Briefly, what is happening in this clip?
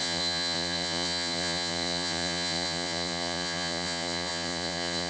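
South Bend 10-inch Heavy lathe running with a steady mechanical whir of its gearing, its round-nose tool cutting a taper on a spinning metal bar as the compound rest is hand-fed at a constant rate.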